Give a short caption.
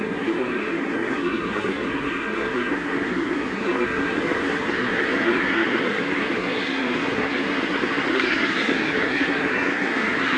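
Jet airliner passing along the runway.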